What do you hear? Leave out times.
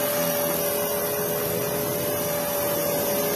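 Electric radio-controlled model helicopter hovering low: a steady whine from its motor and spinning rotors.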